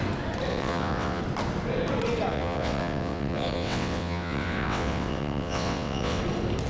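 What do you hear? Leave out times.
Badminton rallies: many sharp clicks of rackets hitting the shuttlecock, with thuds of players' feet on the wooden court floor, over a steady background of voices in a large hall.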